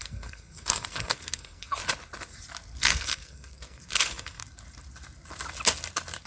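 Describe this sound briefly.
Several hens pecking food off newspaper spread on the ground: irregular taps of beaks and crinkling, rustling paper.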